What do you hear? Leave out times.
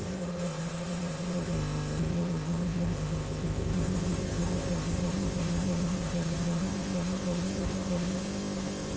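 Steady electrical mains hum with a faint hiss of tape or line noise, one unchanging buzzing tone with its overtones. No race sounds come through it.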